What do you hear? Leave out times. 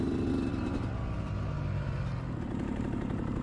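Mini dirt bike engine racing, heard on board.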